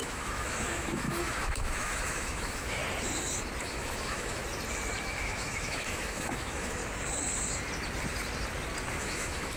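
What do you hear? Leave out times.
Outdoor rural background with a few soft knocks and rustles as banana leaves are pressed down over the bananas in a metal cooking pot.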